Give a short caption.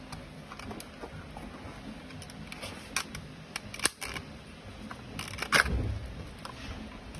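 Irregular sharp plastic clicks and snaps as needle-nose pliers work the clips of a BMW 6 Series dashboard air-vent grille housing, a few at a time with pauses between.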